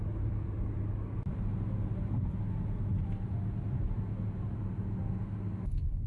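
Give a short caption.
Steady low rumble of a car's engine and tyres at expressway speed, heard inside the cabin.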